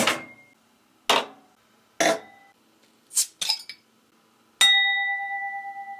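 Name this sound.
tableware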